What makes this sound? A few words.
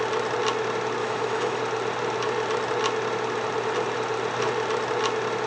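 film projector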